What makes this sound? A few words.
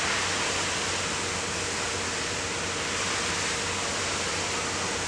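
fuel injector test rig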